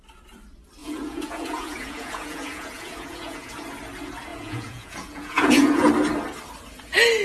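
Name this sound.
water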